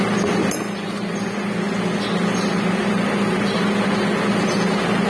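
A steady mechanical hum from a machine running nearby, with one sharp click about three-quarters of a second in.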